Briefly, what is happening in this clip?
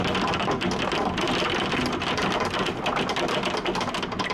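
Hailstorm: hailstones and heavy rain pelting down, a dense, continuous rattle of countless hailstone impacts over a steady rush of rain.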